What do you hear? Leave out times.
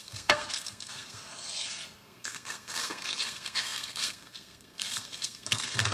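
Parchment paper rustling and crinkling as it is handled and cut with scissors, with irregular scraping and light knocks against a metal cake pan on a stone counter.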